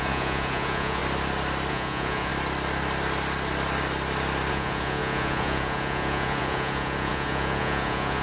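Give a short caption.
Chainsaw engine running steadily at one speed while ripping a log of yom wood lengthwise into lumber.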